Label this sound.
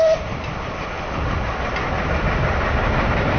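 steam train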